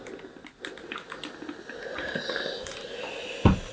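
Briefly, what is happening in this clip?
Steam iron sliding and pressing over a folded cotton hem, with hands smoothing the fabric.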